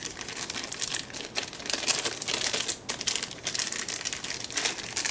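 Clear plastic bag crinkling and crackling as a camera strap is unwrapped from it by hand: a steady run of fine crackles and clicks.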